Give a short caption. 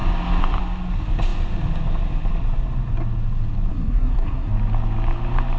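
FIAT 124 Spider Abarth's turbocharged 1.4-litre four-cylinder engine running under a hard drive, its pitch rising and falling with throttle and gear changes. Heard from inside the open-topped cockpit.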